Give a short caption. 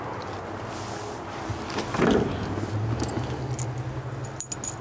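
A bunch of keys jangling on their ring as a key is fitted into a truck's dashboard ignition lock. There are a few short knocks.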